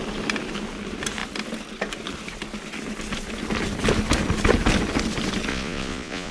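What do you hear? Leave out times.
Mountain bike riding over a dirt trail: steady tyre and wind noise with frequent rattles and knocks from the bike over rough ground.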